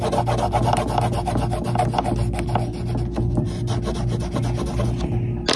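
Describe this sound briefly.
A pen being rubbed back and forth on paper while colouring, in stretches of scratchy strokes, with a few sharp knocks in between.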